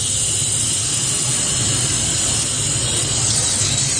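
Brazing torch flame hissing steadily, with a steady low rumble underneath, as it heats a copper pipe joint on a refrigerator compressor.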